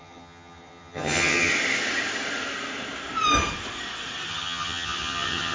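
JR Central 313 series electric train starting away: a sudden loud hiss of air about a second in, typical of the air brakes releasing, then a brief high toot with a thump about three and a half seconds in. Near the end a rising whine from the traction motors starts as it begins to move.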